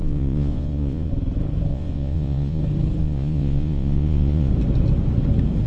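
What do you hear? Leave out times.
Suzuki RM-Z450's single-cylinder four-stroke engine running under way off-road, revs rising and falling with the throttle.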